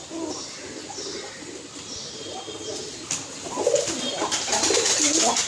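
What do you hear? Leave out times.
Domestic pigeons cooing close by, with bursts of wing flapping as birds fly on and off a hand.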